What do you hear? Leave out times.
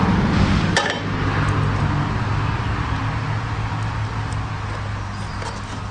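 A motor running steadily, slowly fading.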